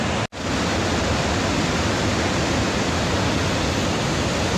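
Floodwater rushing out of a reservoir's open sluice gates during a flood release: a steady, dense rushing noise that cuts out for an instant about half a second in.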